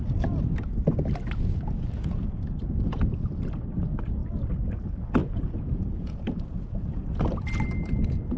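Wind buffeting the microphone and water slapping against a kayak's hull, with scattered small clicks and knocks of handled tackle. A thin steady tone sounds for about a second near the end.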